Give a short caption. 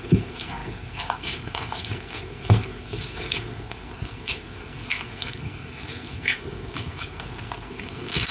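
Hands kneading and stretching clear slime mixed with lipstick, giving a steady run of small sticky clicks and crackles as the slime folds and pulls apart.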